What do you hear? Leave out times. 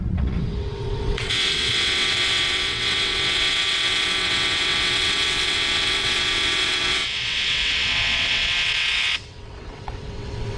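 AC TIG welding arc on a cast aluminum oil pan, a loud steady electric buzz.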